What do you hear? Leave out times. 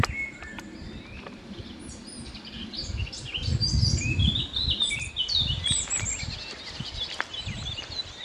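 Songbirds singing and calling in short high chirps and whistles.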